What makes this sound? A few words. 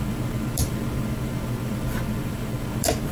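click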